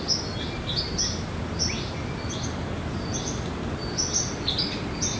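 Birds chirping: short high notes, two or three a second, over a steady low background rumble.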